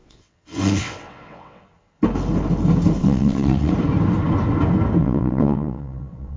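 About half a second in, a short swoosh fades away. Then a movie soundtrack excerpt begins suddenly: a loud, dense low rumble with an engine-like quality, played back for an in-ceiling Dolby Atmos speaker comparison. It cuts off abruptly near the end.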